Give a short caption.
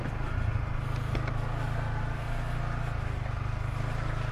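Yamaha Vixion motorcycle engine running at low, fairly steady revs, with a haze of riding noise over it.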